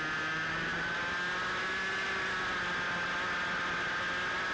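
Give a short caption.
Two-stroke 125cc TAG go-kart engine at racing speed, loud and close, its pitch dropping and climbing again several times as the kart slows for corners and accelerates out of them.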